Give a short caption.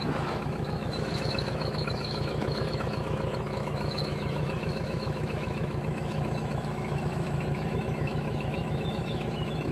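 Boat outboard motor running steadily at low speed while the inflatable boat moves along, heard from on board.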